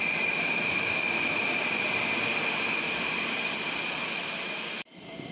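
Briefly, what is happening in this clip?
Keikyu 1500-series electric train running past the platform, a steady high-pitched whine over the rumble of its wheels.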